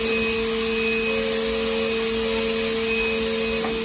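A 5-axis CNC machining centre running with a steady hum made of two tones, one an octave above the other, and a fainter high whine over a light hiss.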